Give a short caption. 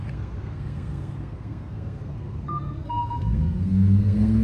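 City street traffic with a steady low engine hum.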